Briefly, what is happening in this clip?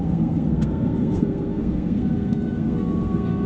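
Boeing 737-800's CFM56 jet engines running at taxi power, heard from inside the cabin.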